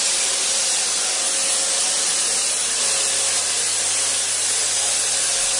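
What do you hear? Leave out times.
Corded electric handheld ULV cold fogger running: a steady motor whine under the hiss of the disinfectant mist.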